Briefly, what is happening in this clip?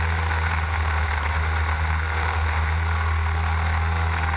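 Desert Aircraft DA-150 twin-cylinder two-stroke petrol engine of a large-scale model aerobatic plane, heard close-up from on board in flight.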